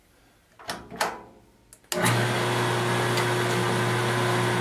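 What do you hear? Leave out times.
A couple of light knocks.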